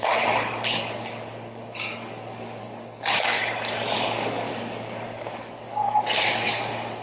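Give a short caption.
Ice hockey play on an ice rink.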